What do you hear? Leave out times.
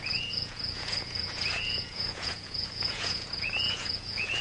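Crickets shrilling in a steady high tone.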